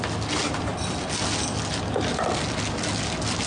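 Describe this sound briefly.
Scattered light clicks and rustles of hands and a tool working on parts in a tractor engine bay.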